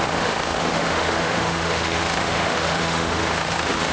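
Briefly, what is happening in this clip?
MQ-8C Fire Scout unmanned helicopter hovering close by: the steady drone of its rotor and single turboshaft engine, a low even hum under a wide rushing wash of air.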